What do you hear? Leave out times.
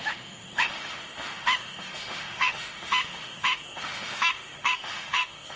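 Green tree frog calling.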